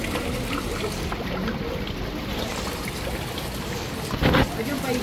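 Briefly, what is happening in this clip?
Background chatter of visitors and children's voices over the steady trickle of small fountains.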